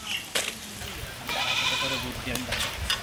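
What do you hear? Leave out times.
Luchi deep-frying in a wide pan of hot oil: oil sizzling, with a few sharp clicks of metal spatulas against the pan.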